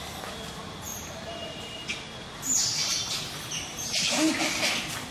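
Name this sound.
monkey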